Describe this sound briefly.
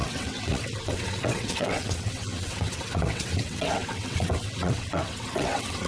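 Wooden spatula scraping and knocking against a nonstick frying pan as scrambled egg is stirred, with a steady frying sizzle underneath.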